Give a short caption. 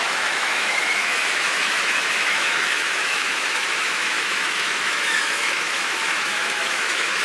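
Audience applauding steadily after a stage talk.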